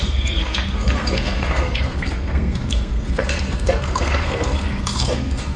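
Two people chewing mouthfuls of popcorn, with irregular soft crunches and rustles of popcorn picked up from the plates, over a steady low hum.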